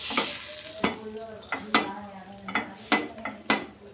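Butter sizzling under a sandwich toasting on a flat griddle (tawa), as a wooden spatula flips it over, knocking and scraping on the pan about five times. The sizzle is strongest in the first second.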